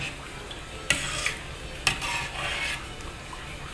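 A metal ladle stirring and scraping through sago pearls and coconut milk in an enamelled cast-iron pot, with a few sharp clinks against the pot about a second apart.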